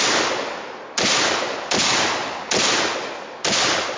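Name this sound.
rifle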